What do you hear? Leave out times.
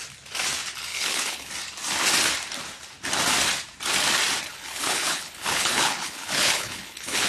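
Large plastic bag of BTMS flakes crinkling and rustling as it is handled and opened.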